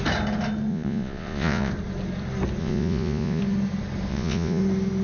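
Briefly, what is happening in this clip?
Valmet 840 forwarder's diesel engine running steadily.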